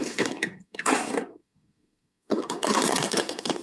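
Hollow plastic surprise eggs clicking and clattering as they are handled and picked up, in three short bursts of rapid clicks.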